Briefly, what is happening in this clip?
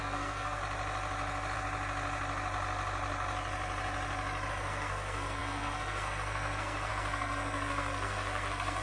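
Belarus 510 tractor's diesel engine running steadily while the tractor pulls a rotary tiller through the field.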